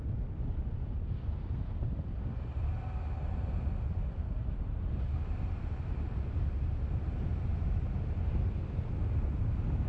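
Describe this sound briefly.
Wind buffeting the microphone over the steady rumble of a car driving along a road.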